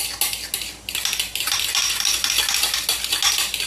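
A spoon stirring thick yogurt sauce in a small bowl, clicking and scraping against the bowl in quick strokes of about five a second.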